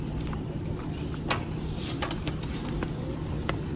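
Sticky homemade slime being kneaded and pulled apart by hand, giving a few scattered soft clicks and pops over low outdoor background noise; the slime is still sticky and clinging to the fingers.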